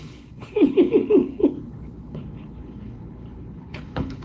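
A woman laughing in about five quick bursts, each falling in pitch, about half a second in, just after a short breathy intake. A single sharp click near the end.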